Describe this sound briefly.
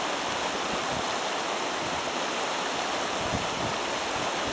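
Shallow river running over a stony riffle: a steady rushing of water.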